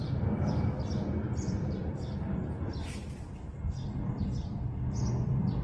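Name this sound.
bird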